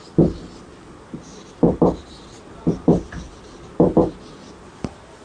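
Marker pen writing on a whiteboard: clusters of short strokes as the words are written, then a single sharp click near the end.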